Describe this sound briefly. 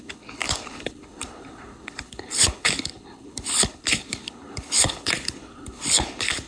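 Trading cards being flipped through one at a time by hand.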